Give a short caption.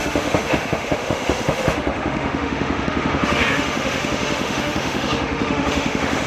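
Engine-driven circular saw machine running steadily.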